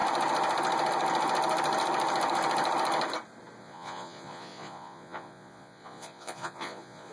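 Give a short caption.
Pfaff 297-1 embroidery sewing machine stitching a decorative pattern.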